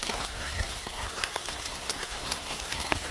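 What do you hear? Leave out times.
Steady rain in a downpour: a constant hiss with many sharp single drop hits scattered through it.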